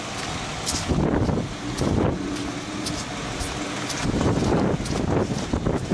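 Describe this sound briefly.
A car moving slowly along the road, with wind buffeting the microphone.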